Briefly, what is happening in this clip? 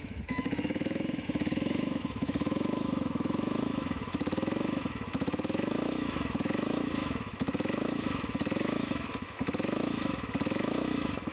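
Motobi 125 Imperiale Turismo's horizontal single-cylinder four-stroke engine running at a standstill on a 3D-printed PP20 carburetor.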